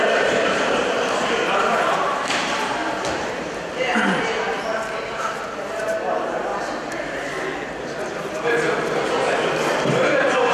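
Indistinct voices and chatter echoing in a large sports hall, with a few scattered knocks or thuds; the voices grow louder near the end.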